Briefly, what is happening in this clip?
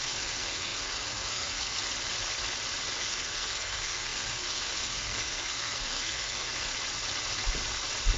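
Chicken pieces deep-frying in a pan of hot oil, a steady, even sizzling.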